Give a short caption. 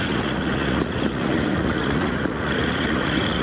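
Diesel-hauled passenger train running along the line, heard from an open carriage window.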